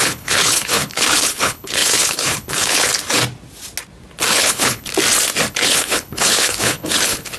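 Crunchy textured slime squeezed and pressed by hand, giving loud crackling crunches about two a second, with a short pause about three and a half seconds in.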